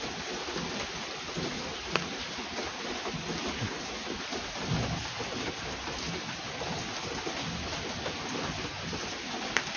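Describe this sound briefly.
Steady autumn rain falling on a wet wooden deck table.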